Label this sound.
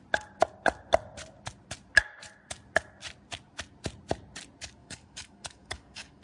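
mortar and pestle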